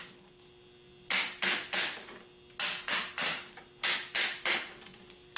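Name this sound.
hammer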